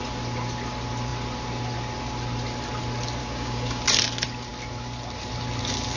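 Aquarium filter and pump equipment humming steadily under a soft wash of moving water. About four seconds in comes a short, loud splash, and a few smaller splashes and crackles follow near the end.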